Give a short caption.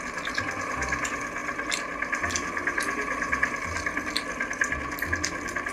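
A chocolate fondue fountain's motor running under load as it churns dry powder instead of melted chocolate.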